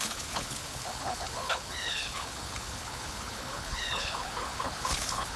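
Hens clucking softly in short notes, with a few sharp clicks and scratches as they shift about on plastic milk crates and straw. Brief high calls that fall in pitch come twice, about one and a half and three and a half seconds in.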